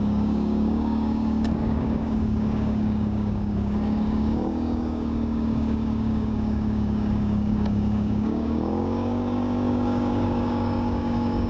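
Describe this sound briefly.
ATV engine running at speed on a gravel road.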